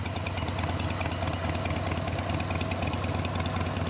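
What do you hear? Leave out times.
2001 Harley-Davidson Sportster 883's air-cooled V-twin engine idling, its note shifting slightly a few times.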